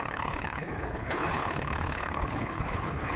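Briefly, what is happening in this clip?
Motorcycle engine running and wind rushing past while riding in traffic, heard from a handlebar-mounted camera.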